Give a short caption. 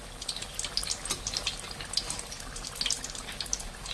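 Spring rolls deep-frying in hot oil, crackling with scattered sharp pops.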